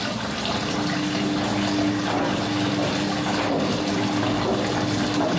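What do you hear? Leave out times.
Siemens front-loading washing machine running a wash.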